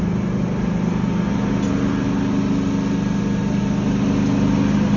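An engine running steadily at a constant idle, giving an even low hum.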